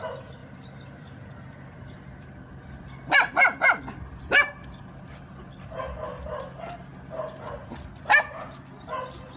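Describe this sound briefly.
Dogs barking and yipping: scattered short barks throughout.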